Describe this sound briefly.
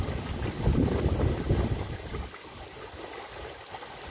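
Shallow stream rippling over pebbles, faint and steady.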